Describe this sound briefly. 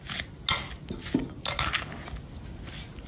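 Metal spoon scraping and clinking against a glass bowl while stirring a crumbly mixture with raisins: irregular strokes with several louder knocks.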